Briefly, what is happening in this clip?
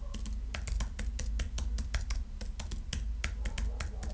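Typing on a computer keyboard.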